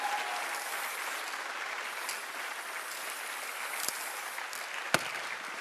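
Studio audience applauding, slowly dying down, with one sharp knock about four and a half seconds in.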